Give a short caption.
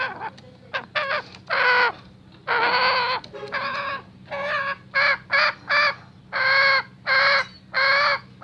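Male green junglefowl giving agitated, restless clucking calls.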